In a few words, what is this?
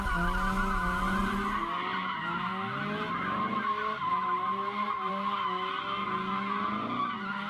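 drifting car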